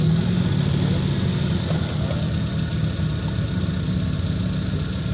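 Car engine idling steadily with a low, even hum.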